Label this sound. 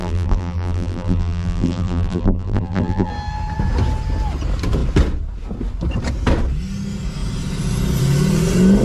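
truck engine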